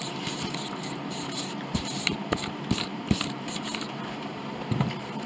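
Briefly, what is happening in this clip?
Rustling and crinkling of plastic and paper food packaging, with scattered light knocks and scrapes as things on the table and the camera are handled.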